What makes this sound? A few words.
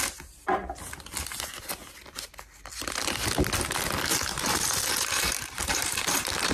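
plastic bag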